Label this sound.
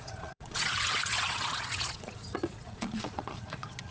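water splashing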